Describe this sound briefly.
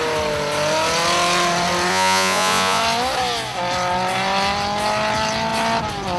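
Drag-race launch of a tuned VAZ-2108 and a BMW saloon: engines revving hard as the cars accelerate.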